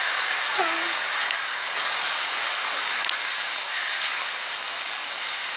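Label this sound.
bird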